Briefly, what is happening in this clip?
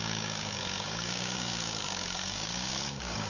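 Massey Harris Pony tractor's small four-cylinder gasoline engine starting and settling into a steady run.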